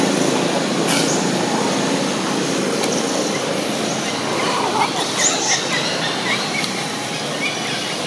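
Steady outdoor background noise with a few short, high chirps clustered about halfway through.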